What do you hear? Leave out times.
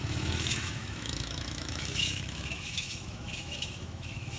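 Jingling of a decorated bull's neck ornaments as it is led along.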